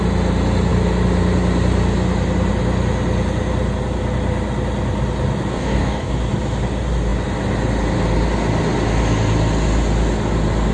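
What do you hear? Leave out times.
Scania 113M 320's straight-six diesel running under a heavy load, heard from inside the cab.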